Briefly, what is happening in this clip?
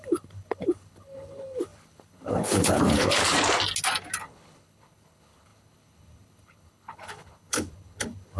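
Lineman's pliers and a bundle of electrical wires being worked: scattered sharp clicks and snips.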